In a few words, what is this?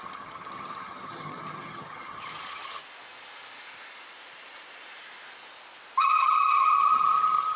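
steam whistle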